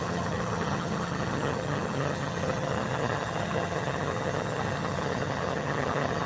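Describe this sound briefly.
Caterpillar 627E tandem-powered wheel tractor-scraper's diesel engines running as it drives slowly, with a loud, steady low drone. Faint high whines ride over the engine note.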